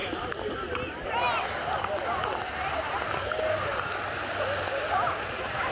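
Water sloshing and gurgling around a microphone dipping below the surface of a pool, with indistinct voices in the background.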